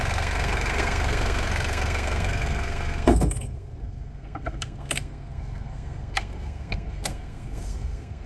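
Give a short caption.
Volvo Penta marine diesel engine idling steadily, heard through an open engine-room hatch.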